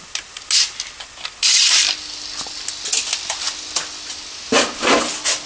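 A sharp click about half a second in as the power switch for a model railroad turnout control panel is flipped on by hand, amid rustling and smaller clicks of hands working under the layout. A faint steady hum starts about one and a half seconds in.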